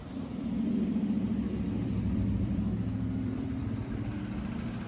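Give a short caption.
Road traffic driving past close by: a pickup truck, a van and cars, their engines droning and tyres rumbling.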